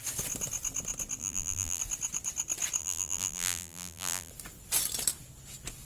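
Rapid, high-pitched chirping, about ten even pulses a second, stops just under three and a half seconds in. A few light scrapes and clicks follow, with two sharper knocks near the end.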